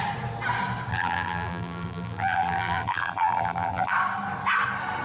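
A dog barking repeatedly in high-pitched yaps, with a quick run of sharp barks in the second half.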